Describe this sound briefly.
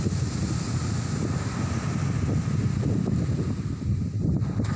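Small sea waves breaking and washing up a sandy beach in a steady rush and hiss, with wind rumbling on the microphone.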